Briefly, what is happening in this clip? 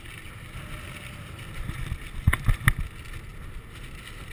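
Mountain bike ridden down a dirt trail.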